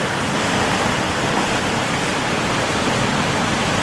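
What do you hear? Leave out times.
Sea surf washing and breaking against a rocky lava shoreline.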